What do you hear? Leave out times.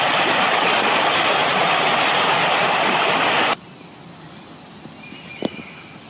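Shallow creek running over a riffle.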